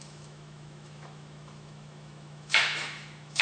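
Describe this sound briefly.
Knife cutting through the thick stem pieces of napa cabbage on a cutting board: a handful of crisp, crunching cuts.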